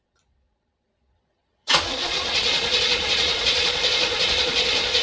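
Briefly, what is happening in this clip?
Starter motor cranking the 1975 Corvette's 350 small-block V8 with the distributor disconnected, so the engine turns over without firing, to build oil pressure after the oil pump had been off.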